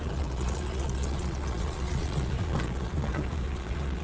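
Cooked penne pasta sliding and tumbling out of a metal colander into a frying pan of sauce: a faint, soft pouring sound with a couple of light clicks near the end.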